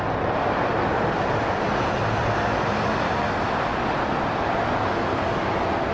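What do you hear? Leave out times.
Steady hum and hiss of road traffic.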